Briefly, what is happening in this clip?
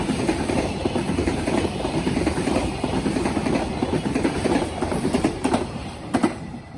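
EF210 electric locomotive and its container freight wagons passing close by, the wheels clattering rhythmically over rail joints and turnouts.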